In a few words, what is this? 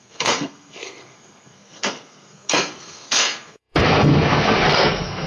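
cat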